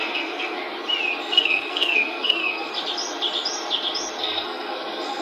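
Steady hiss of radio static from a PSB-11 spirit box scanning the radio band. Over it a bird sings a run of four short downward-sliding notes, then a quicker series of higher chirps.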